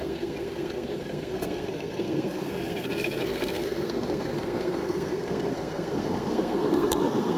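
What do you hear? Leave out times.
Scale RC crawler truck on an Axial SCX10 chassis running steadily as it crawls over leaves, mud and shallow creek water.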